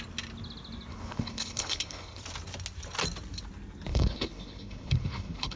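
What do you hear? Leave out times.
Car keys jangling and a series of knocks and bumps as the phone is handled inside a car's cabin.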